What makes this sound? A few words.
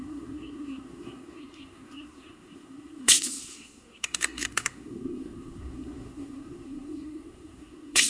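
rifle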